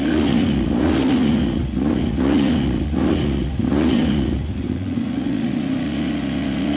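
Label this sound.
motorcycle engine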